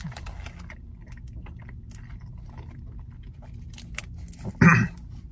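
A person chewing a mouthful of chocolate egg with a thick marshmallow filling: faint, soft clicks of the mouth. A short throaty vocal sound comes just before the end.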